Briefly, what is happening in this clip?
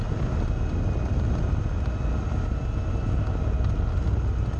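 Off-road vehicle's engine running steadily as it drives along a dirt trail, its pitch drifting a little with the throttle.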